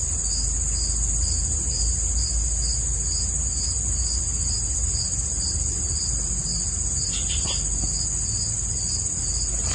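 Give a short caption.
Steady chorus of insects.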